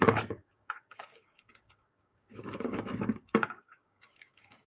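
Raw crab pieces, hard shells and claws, clattering against one another and a plastic bowl as they are handled. The rattling comes in two bursts, one at the very start and one a little after two and a half seconds, with a sharp knock at its end.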